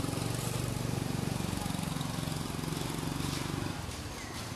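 A motor running steadily with an even low drone, easing off a little near the end.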